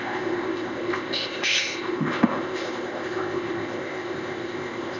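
Green coffee beans pouring and rattling from a plastic bucket into a drum coffee roaster's steel hopper over the first couple of seconds, with a few light knocks. A steady machine hum from the running roaster continues underneath.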